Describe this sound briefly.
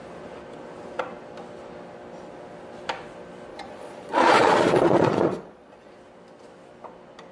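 Two bursts of scraping as the glass print-bed plate and its plastic tabs are worked into the aluminium printer frame.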